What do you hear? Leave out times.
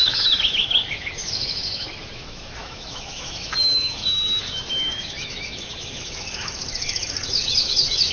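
Mixed songbird chorus: several birds singing and calling over one another in short phrases and chirps.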